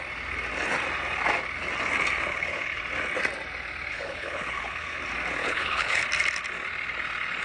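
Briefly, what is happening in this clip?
Cordless stick vacuum running steadily with a high motor whine, with grit and small debris clicking and rattling as it is sucked up off a concrete floor.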